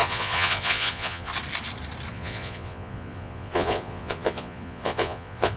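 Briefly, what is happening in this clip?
Hands rustling and crinkling in irregular bursts while picking out broken glass crystal pieces and setting them on a resin-coated canvas, with small clicks of glass in between.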